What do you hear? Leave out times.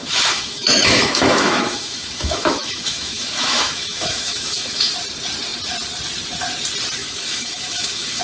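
Chopped onions tipped into a frying pan of hot butter and oil with garlic cloves.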